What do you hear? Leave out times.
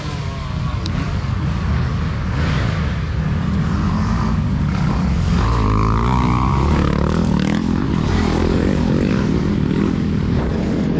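Off-road dirt bike engine being ridden hard, its pitch rising and falling constantly as the throttle is opened and shut, with a few brief drops where the throttle is rolled off. Rattle from the bike runs under the engine.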